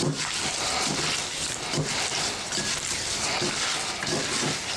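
A disposable-gloved hand tossing seasoned raw salmon pieces in a glass bowl: steady rustling and wet squishing, with soft knocks repeating throughout.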